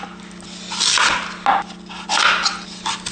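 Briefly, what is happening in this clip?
Chef's knife chopping a raw sweet potato into chunks on an Epicurean cutting board.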